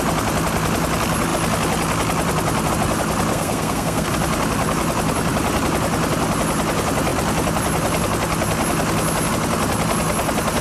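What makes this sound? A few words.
helicopter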